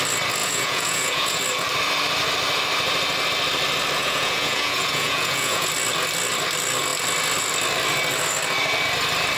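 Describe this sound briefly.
Handheld electric mixer running steadily, its beaters whipping egg whites into a stiff foam in a glass bowl while sugar is beaten in a spoonful at a time.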